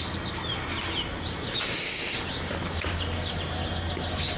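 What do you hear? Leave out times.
Rustling and scraping of small plastic plant pots being handled, carried and set down on concrete.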